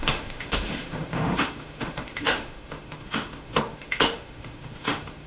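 Sparse percussion intro of a backing track: a steady beat of short, bright, jingling hits, a little more than one a second.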